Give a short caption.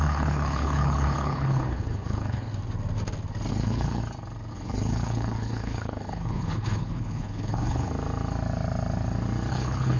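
Yamaha Rhino 660 side-by-side's single-cylinder engine, fitted with an open cone air filter, running as it is driven along a muddy trail, its pitch stepping up and down as the throttle changes.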